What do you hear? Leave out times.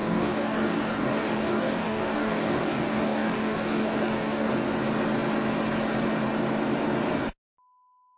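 Motorboat under way: a steady engine drone over a dense hiss.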